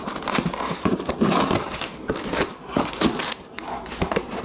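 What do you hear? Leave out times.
Cardboard shipping box being opened by hand: flaps scraping and bending, with packaging crinkling and crackling and many small irregular knocks.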